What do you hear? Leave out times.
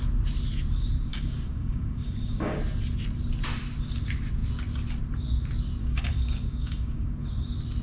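Scattered light metallic clicks and scrapes of a long screwdriver working the valve gear of a Detroit Diesel 2-53 cylinder head, fitting the spring clips on the cam follower springs. A steady low hum runs underneath.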